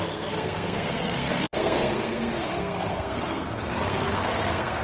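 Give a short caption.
Several demolition derby cars' engines revving and running together, their pitches shifting up and down.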